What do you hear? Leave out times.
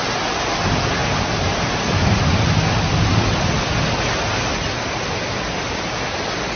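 Steady rain falling, an even hiss.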